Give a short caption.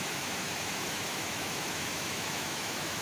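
Swift, swollen river rushing over a rocky bed.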